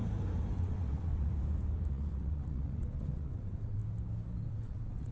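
Steady low rumble of street traffic, a motor vehicle running close by.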